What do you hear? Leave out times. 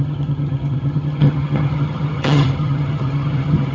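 Light knocks and clatter of objects being handled on a tabletop.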